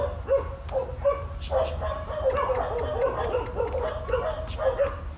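An animal calling over and over in short, quick yelps, with sharp clicks now and then between the calls.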